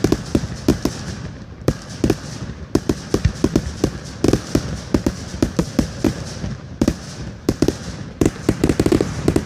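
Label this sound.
fireworks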